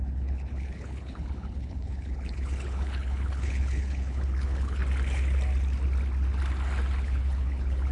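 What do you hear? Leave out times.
River ambience beside the Rhine: a steady low rumble, with water washing and lapping against a stone riprap bank.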